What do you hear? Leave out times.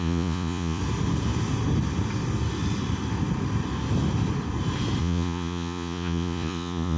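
Sany SY140 excavator's diesel engine running steadily under load as the machine digs and swings. A continuous low drone with no pauses.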